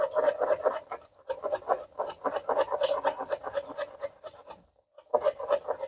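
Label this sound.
knife chopping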